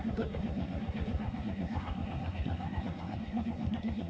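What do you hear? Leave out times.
Boat engine running steadily with a rapid, even chugging, heard from on board.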